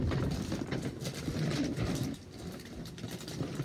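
Scuffling, rustling and bumps as a door is pushed back and forth against a child's foot, with short muffled grunts or hums from a child. Loudest at the start and again about one and a half seconds in, quieter near the end.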